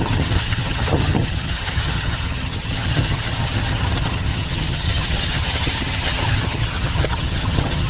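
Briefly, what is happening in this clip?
Wind buffeting a ride-mounted camera's microphone at speed.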